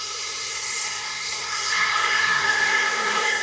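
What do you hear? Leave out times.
High-speed handheld power tool whining as it cuts off a mounting tab for supercharger clearance.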